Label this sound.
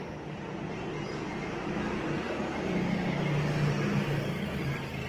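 traffic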